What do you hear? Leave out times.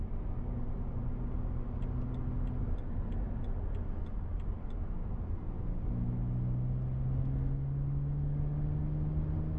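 BMW Z4 35is's twin-turbo straight-six engine heard from inside the cabin while driving.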